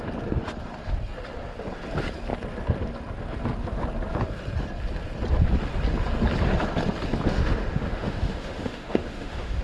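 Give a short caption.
Mountain bike rolling along a dirt trail: wind rushing over the camera's microphone, with many small knocks and rattles from the tyres and bike over bumps.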